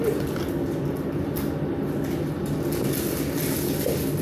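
A person drinking from a drink bottle, with soft handling sounds and small clicks over a steady room hum.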